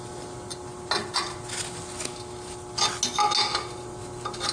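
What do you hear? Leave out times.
Irregular metallic clinks and clicks of a wrench being worked on bolts low on an old single-cylinder stationary engine, some strokes ringing briefly.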